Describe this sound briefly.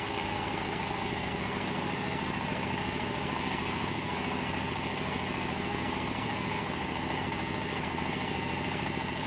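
Single-cylinder diesel engine running steadily, driving the hydraulic press of a concrete hollow block machine.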